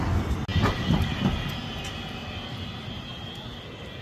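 Tram passing on street rails, its wheel and rail noise fading as it moves away, with a sharp clack about a second in and a thin high-pitched wheel squeal.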